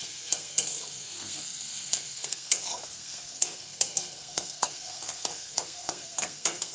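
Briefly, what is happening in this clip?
Hot oil sizzling in a frying pan with spices in it, while a utensil stirs and scrapes against the pan in frequent, irregular sharp clicks.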